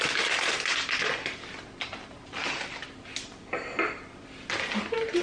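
Plastic snack bag of Tirol Choco chocolates being torn open and crinkled in the hands. The crackling is densest in the first two seconds and turns sparser after.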